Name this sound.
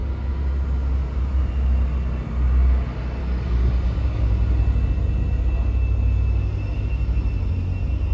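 car engine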